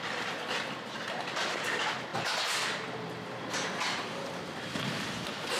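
A car driving up and stopping amid outdoor traffic noise, with a swell of louder noise about two and a half seconds in and several short knocks and clicks.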